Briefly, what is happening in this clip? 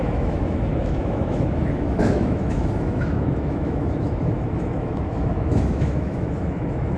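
Steady low rumble of passing vehicles in city surroundings.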